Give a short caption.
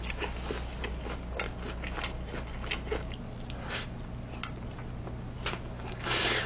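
Close-miked chewing and biting into sauce-glazed fried chicken: a run of small sharp crunches and clicks.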